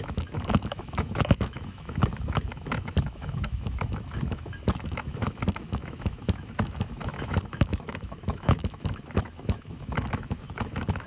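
Dog-drawn wagon rattling and clattering as it is pulled over bumpy, uneven grass, a fast, irregular run of knocks over a low rumble of its wheels.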